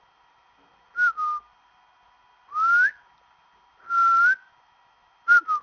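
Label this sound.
whistling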